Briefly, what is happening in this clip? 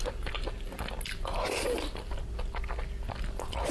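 Close-up eating sounds of spicy fire-chicken (Buldak) instant noodles: repeated slurps of the noodles and wet chewing, with bites into a sauce-coated fried piece. Many short smacks and clicks, broken by a few longer slurps, over a faint steady hum.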